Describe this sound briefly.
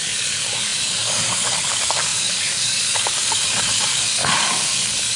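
Water running steadily from a bathroom sink tap into a basin, an even hiss, with faint low voices.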